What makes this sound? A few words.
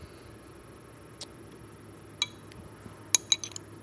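lathe tool holder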